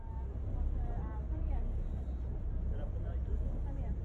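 A boat engine idling with a steady low rumble, with faint voices of people around the lock.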